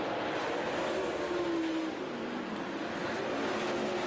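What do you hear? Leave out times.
A pack of dirt late model race cars running V8 engines at racing speed around a dirt oval. Several engines sound at once, loud and continuous, their pitch rising and falling as the cars lap past.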